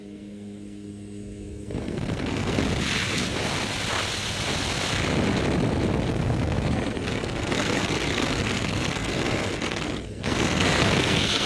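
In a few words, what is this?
wind noise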